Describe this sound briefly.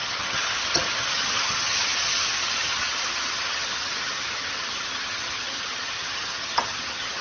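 Cabbage and potato sabzi sizzling steadily in a frying pan as it is stirred and turned with a metal spoon, with small ticks of the spoon against the pan.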